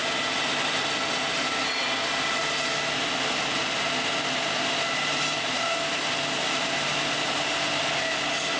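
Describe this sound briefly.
Automatic abrasive belt flat-plate grinding machine running, its belt heads grinding metal flat bars as they feed through. A loud, steady machine noise with a few constant whining tones throughout.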